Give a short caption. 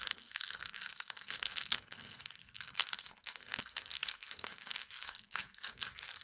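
Trading card starter pack packaging being torn open and handled: crinkling and crackling of wrapping and card that comes and goes in short spells.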